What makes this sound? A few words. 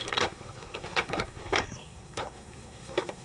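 knocks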